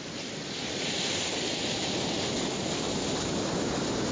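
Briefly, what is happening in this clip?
Ocean surf breaking on the shore.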